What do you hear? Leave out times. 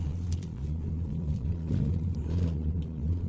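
Car heard from inside the cabin, driving up a hill on a dirt track: a steady low rumble of engine and tyres, with a few faint knocks from the rough surface.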